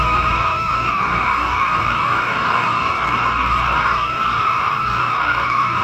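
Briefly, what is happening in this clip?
Osma cold espresso machine running while it pulls a cold espresso shot.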